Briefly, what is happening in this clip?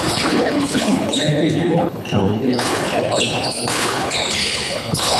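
Badminton doubles rally in an indoor hall: repeated sharp racket strikes on the shuttlecock and players' footwork on the wooden court, with spectators talking throughout.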